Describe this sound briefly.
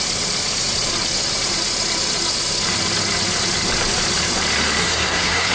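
VAZ-2109 engine running, heard from inside the engine bay while the car drives.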